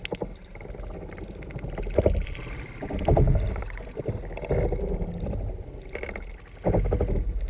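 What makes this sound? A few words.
kayak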